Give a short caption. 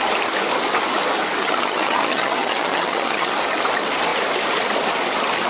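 Steady rushing noise of running water, even and unchanging.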